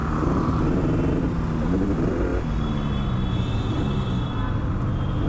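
Tuned Yamaha RD350's air-cooled 347 cc two-stroke parallel twin, running through an RD400 exhaust at low speed in traffic. The throttle is opened briefly about two seconds in and again near the end, with the revs falling away slowly in between.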